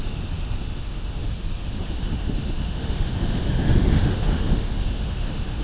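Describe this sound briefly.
Wind rushing over the microphone of an MD-80 camera riding on an RC glider in flight: a steady rush.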